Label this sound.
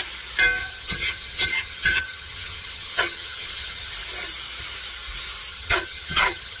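frying meat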